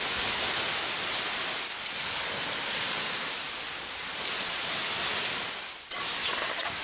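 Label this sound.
lids clinking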